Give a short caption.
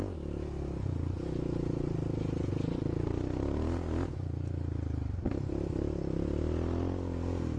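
Yamaha Raptor 700 ATV's single-cylinder four-stroke engine running under changing throttle while riding, its pitch shifting as the rider rolls on and off the gas.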